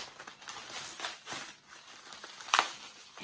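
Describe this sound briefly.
Plastic packaging, a black plastic bag around bubble wrap, being handled and unwrapped: irregular rustling and crinkling with scattered sharp crackles.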